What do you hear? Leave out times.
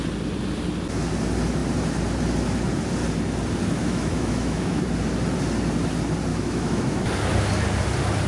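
Ride on a river boat: the engine's low rumble mixed with rushing water and wind buffeting the microphone, steady throughout.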